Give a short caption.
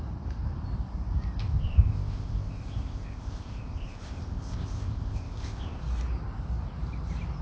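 Birds chirping now and then over a steady low rumble.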